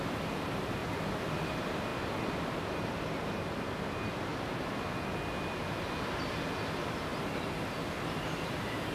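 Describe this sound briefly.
Heavy industrial plant giving off a steady, even rushing noise, with a faint high whine and a low hum running through it.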